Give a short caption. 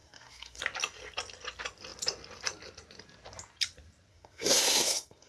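Loud slurps of cold buckwheat noodles (naengmomil) sucked up from the bowl, about ten in all, in four groups of two or three. Fainter crackling mouth sounds come between the groups.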